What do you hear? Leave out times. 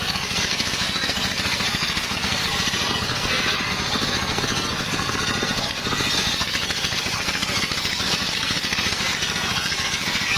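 Homemade table circular saw ripping waru (sea hibiscus) wood into battens: the large blade cutting steadily through the plank over the constant drone of the motor that drives it.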